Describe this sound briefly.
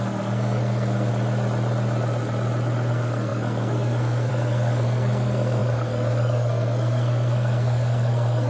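BMW M6 E63's V10 engine running steadily through an aftermarket Kreissieg F1 exhaust.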